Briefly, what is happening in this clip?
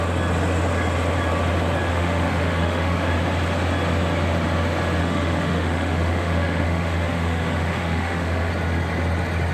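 Caterpillar crawler bulldozer's diesel engine running steadily and loudly while the dozer pushes soil with its blade, a deep low drone.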